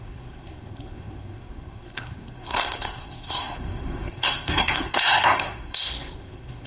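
Close-up crunchy bites into a crisp heart-shaped puff pastry (palmier): quiet at first, then five or so separate crunches from about three seconds in, the loudest near the end.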